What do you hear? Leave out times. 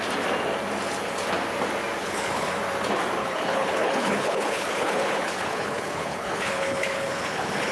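High-reach demolition excavator's hydraulic crusher jaw biting through concrete floors and walls: continuous crunching and clattering of breaking concrete and falling rubble, with a mid-pitched tone that comes and goes.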